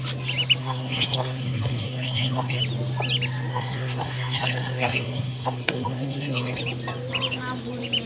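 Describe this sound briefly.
Ducklings peeping in quick clusters of short high calls, with light taps scattered through, over a steady low hum.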